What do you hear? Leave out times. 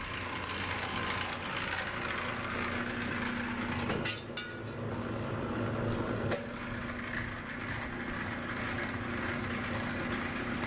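LD-007 scrap wire stripping machine running and stripping a cable, a steady mechanical noise from its 1.5 kW motor and rollers.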